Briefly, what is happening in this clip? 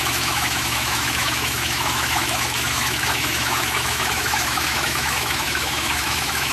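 Pond fountain splashing steadily onto the surface of a koi pond.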